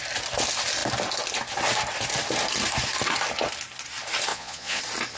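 Plastic packaging of a diamond painting kit being handled, crinkling and crackling irregularly.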